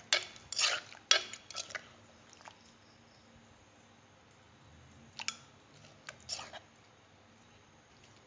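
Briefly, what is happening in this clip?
Metal spoon stirring raw shrimp in a fish-sauce, chili and garlic dressing in a clay mortar.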